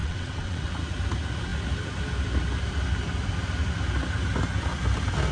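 Steady airflow noise over a sailplane in unpowered gliding flight: a low, even wind rush with no engine.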